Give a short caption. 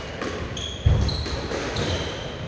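A squash rally.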